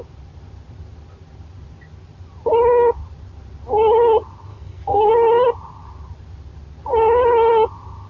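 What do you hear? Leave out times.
Chinchilla moaning in pain while giving birth: seven short, pitched cries.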